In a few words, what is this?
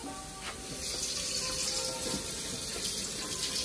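water tap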